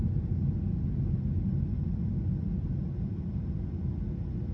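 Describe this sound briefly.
Cabin noise of a Boeing 737-800 taxiing, its CFM56-7B engines running at taxi power as a steady low rumble.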